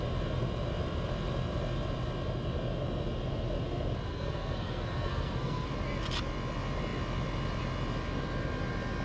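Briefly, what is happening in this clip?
A 4-ton air-conditioning condenser running steadily: fan and compressor giving a constant rushing noise over a low hum.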